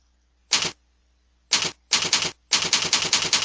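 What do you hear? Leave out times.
Typewriter-style keystroke sounds, one per typed character, coming singly and in quick runs with short pauses between.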